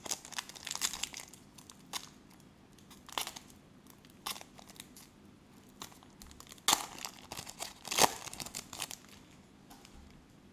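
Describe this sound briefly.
Foil wrapper of a Panini Select soccer trading-card pack being torn open and crinkled by hand.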